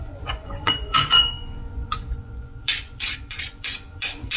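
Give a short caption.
Metal spoon knocking and clinking against a ceramic bowl.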